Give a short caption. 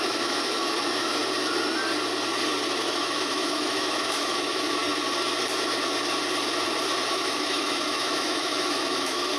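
Rancilio Rocky burr coffee grinder running on white minute rice, its burrs set to just about touching, grinding the rice to flour to scour the burrs: a steady grinding whir over a low motor hum.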